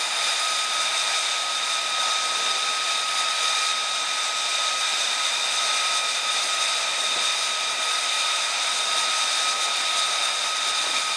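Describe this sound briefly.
Steady high-pitched jet turbine whine with a hiss, from jet aircraft running on a carrier flight deck.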